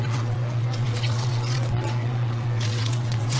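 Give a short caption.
Cardboard box packaging rustling and scraping as the phone is lifted out and handled.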